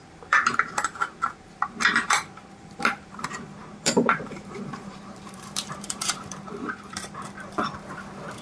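Motorcycle headlight parts and a screwdriver handled on a hard stone worktop: a scattered series of light clicks and taps, with a faint steady hum beneath.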